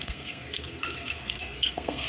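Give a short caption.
Steel ladle tapping and scraping lightly against an iron kadhai and a steel bowl while hot oil is scooped out and poured off, a few soft clicks and drips.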